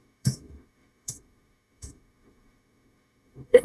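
Computer keyboard keys clicking as text is typed: three short, sharp taps about three-quarters of a second apart, then a man says "okay" near the end.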